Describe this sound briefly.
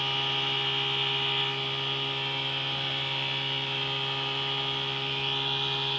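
Vintage Evinrude 5.5 hp two-stroke outboard motor idling.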